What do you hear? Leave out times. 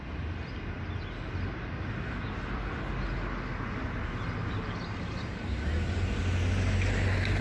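A car drives past on the street over a steady hum of traffic.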